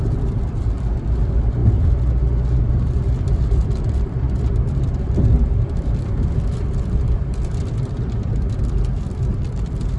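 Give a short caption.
Steady engine and road rumble of a moving car, heard from inside the cabin.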